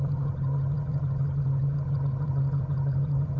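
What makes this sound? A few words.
car engine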